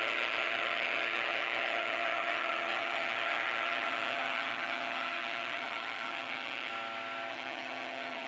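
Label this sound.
tea harvester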